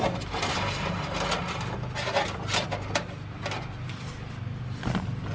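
Wire being pulled and fed through the sheet-metal trunk lid by hand, with rubbing, scraping and scattered clicks of handling over a steady low hum.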